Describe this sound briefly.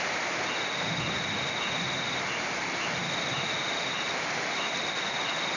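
Steady rush of heavy rain and flowing river water.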